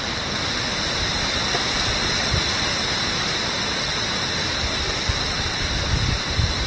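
Steady outdoor background hiss with a few faint, steady high-pitched tones running through it.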